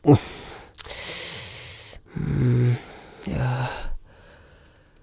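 A man breathing out heavily in a long sigh, followed by two short, low wordless hums.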